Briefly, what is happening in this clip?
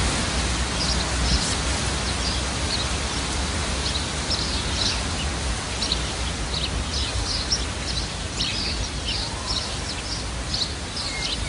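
Birds chirping outdoors, many short high calls scattered throughout, over a steady low rumble and hiss.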